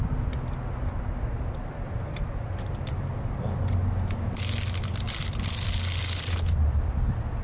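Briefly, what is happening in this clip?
Socket ratchet tightening a battery cable terminal nut: scattered metallic clicks.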